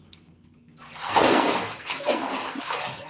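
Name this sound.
water splashing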